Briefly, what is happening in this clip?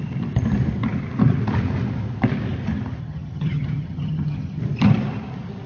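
Indoor football in a large sports hall.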